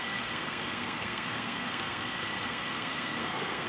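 Room tone: a steady hiss with a thin, steady high-pitched whine, and no other sound.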